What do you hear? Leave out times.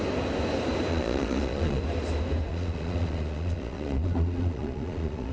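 A32 light-rail tram running along its track, heard from inside at the front: a steady rumble of wheels on rail.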